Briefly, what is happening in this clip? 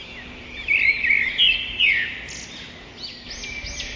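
Songbirds singing: quick high chirps.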